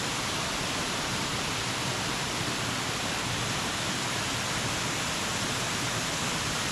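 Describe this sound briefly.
Small waterfall splashing down over boulders into a shallow pool.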